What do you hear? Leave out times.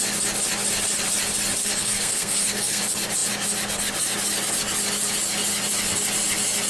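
400-grit abrasive paper wet-abrading an aluminium beam surface in small circles with Conditioner A.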